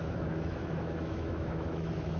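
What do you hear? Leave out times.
Motorboat engine running steadily under way, a constant low drone with wind buffeting the microphone.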